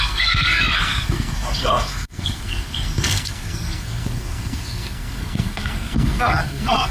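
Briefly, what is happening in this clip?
A football kicked during goalkeeper drills.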